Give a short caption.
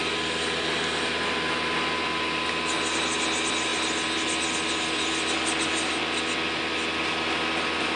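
Steady whirring running noise from a CNC wood router, with a few thin steady whines over it, while its head is jogged into position to set the workpiece origin.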